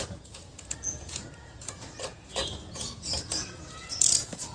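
Light, irregular clicks and taps from hands working on the casing of a Niko single-burner gas stove, with a louder brief scrape about four seconds in.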